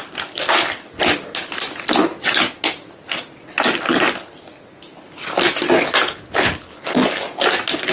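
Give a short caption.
Hands squeezing, folding and stretching a lump of sticky blue and purple slime with small foam beads in it: irregular wet clicks, pops and crackles.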